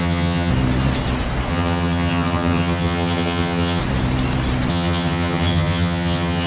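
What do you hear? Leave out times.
Hummingbirds at a feeder: high-pitched chipping twitters in repeated bursts, over a low hum that comes and goes, the sound of their hovering wings.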